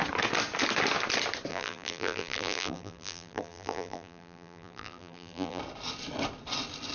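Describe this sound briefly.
Dry cat food kibble poured into a glass jar on a kitchen scale, rattling and clicking against the glass, mixed with the crinkling of the food bag. It comes in several bursts.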